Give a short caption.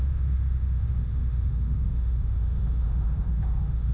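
Honda ST1300 Pan European's V4 engine running through a Delkevic aftermarket exhaust while being ridden, heard from on the bike.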